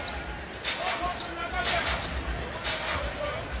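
A basketball being dribbled on a hardwood court, sharp bounces about once a second, over the low murmur of an arena crowd.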